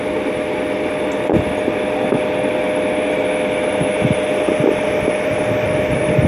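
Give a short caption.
Steady low hiss with a faint constant hum, broken by a few soft, irregular knocks.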